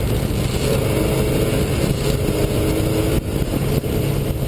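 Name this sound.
motorcycle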